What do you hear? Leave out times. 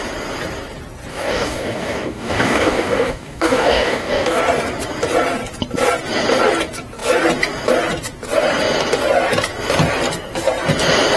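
Perforated vinyl decal sheet being handled and rubbed: irregular rubbing and scraping strokes with scattered sharp clicks and a few short, high squeaks.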